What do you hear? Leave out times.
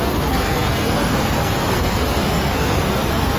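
Steady rushing of water from an indoor surf machine's sheet wave, a thin sheet of water pumped at speed up an inclined ride surface, running evenly without a break.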